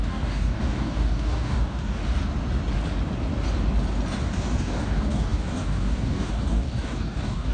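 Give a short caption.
Freight cars of a long mixed freight train rolling past below, a steady low rumble of steel wheels on rail.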